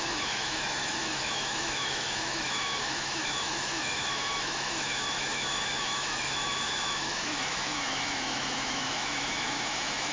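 Electric drill clamped in a vise, running steadily and spinning a polishing wheel while a metal watch bracelet is held against it: an even motor whine over a rubbing hiss. The tone shifts slightly near the end.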